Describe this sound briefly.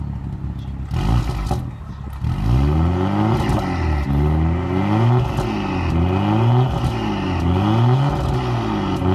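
BMW M2 (F87) N55 turbocharged 3.0-litre straight-six idling briefly.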